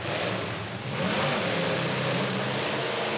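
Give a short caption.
Several full-size pickup truck engines revving hard and unevenly at once in a demolition derby, their pitches rising and falling over a dense, steady din.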